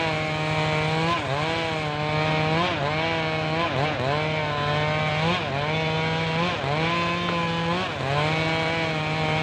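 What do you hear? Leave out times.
Engine-driven homemade circular sawmill cutting through a mahogany log.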